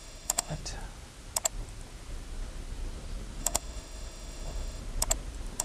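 Computer mouse button clicked in quick double-clicks: five pairs of short, sharp clicks spread irregularly over a few seconds, over a faint low room hum.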